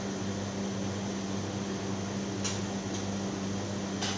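Steady deep hum of commercial kitchen refrigeration and ventilation machinery. Two short sharp clicks come about two and a half seconds and four seconds in.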